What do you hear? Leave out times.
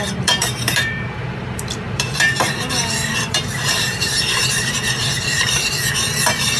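A spoon stirring a cooking sauce in a stainless steel pot, scraping and clinking against the pot.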